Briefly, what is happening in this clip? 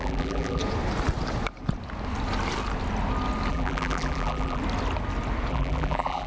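Steady rushing roar of high water pouring through a nearly wide-open dam, with wind buffeting the microphone.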